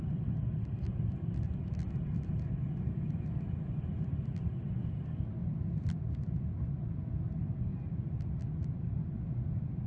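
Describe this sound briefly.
Steady low rumble of engine and airflow noise inside the cabin of a Boeing 777-300ER descending toward landing, with a few faint clicks.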